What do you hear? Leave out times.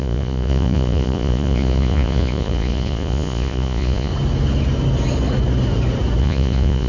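Outdoor riverside ambience.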